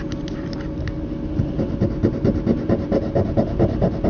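A small metal heart pendant rubbed back and forth on a black jewelry testing stone, a faint quick rasping at about four strokes a second that starts about one and a half seconds in. The scratching lays down a streak of the metal for an acid test for sterling silver.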